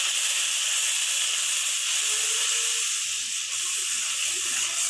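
Onion and spice masala sizzling in hot mustard oil in a kadai while it is stirred with a spatula: a steady frying hiss.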